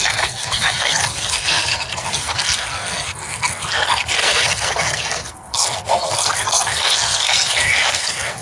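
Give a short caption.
Irregular crunching and scraping of snow and charred cardboard debris being handled close to the microphone, with scattered sharp crackles.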